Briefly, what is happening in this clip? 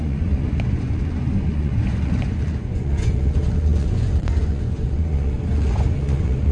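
Passenger train running along the track: a steady low rumble, with a few sharp clicks from the wheels and rails here and there.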